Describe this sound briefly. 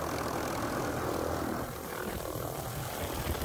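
A helicopter approaching and coming in close.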